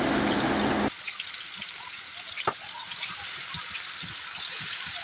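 Marinated chicken pieces sizzling in hot oil in a frying pan, with scattered small crackles and one sharper pop about two and a half seconds in.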